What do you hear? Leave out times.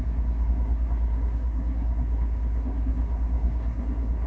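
Loud steady hum made of several fixed tones over a strong low drone, the constant background noise of the recording.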